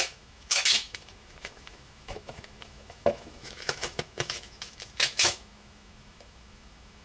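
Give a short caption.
Silver duct tape being pulled off its roll in short ripping bursts.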